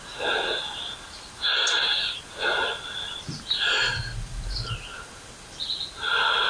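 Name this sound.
breathing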